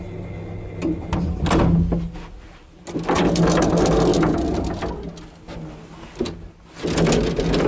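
1930s Keighley traction lift running with a steady low hum, a sharp clunk about one and a half seconds in, then the metal rattle and slide of the car's collapsible lattice gate, twice.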